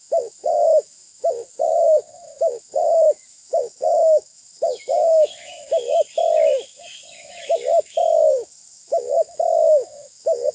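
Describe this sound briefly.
Spotted dove (terkukur) cooing close by: a nonstop run of short low coos, grouped into quick phrases of two or three notes.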